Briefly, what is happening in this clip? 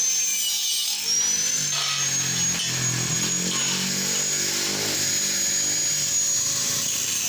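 Electric angle grinder with a cutting disc slicing through square hollow steel tube, cut after cut. Its motor whine runs steadily under the grinding noise and glides back up in pitch several times as cuts finish.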